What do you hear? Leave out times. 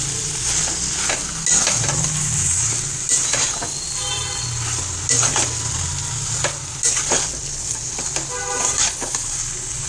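Metal spatula stirring a thick masala curry of potato, paneer and pointed gourd in an aluminium kadai, over a steady sizzle of frying.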